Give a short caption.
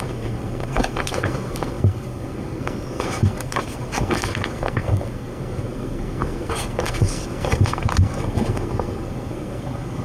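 Pages of a paperback book being turned and handled by fingers.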